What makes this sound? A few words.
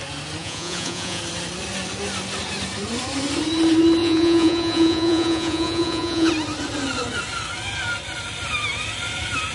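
RC truck motor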